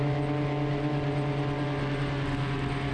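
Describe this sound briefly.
Vittorazi Moster two-stroke paramotor engine throttling up to full power.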